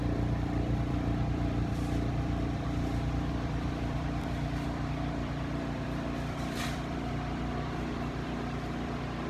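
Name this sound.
machine hum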